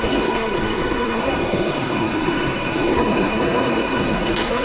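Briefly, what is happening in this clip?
Stopped electric tram's onboard electrical equipment humming steadily as several fixed high tones.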